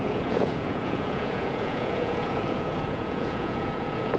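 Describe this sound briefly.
Steady hum of an idling semi truck's engine, with wind noise on the microphone.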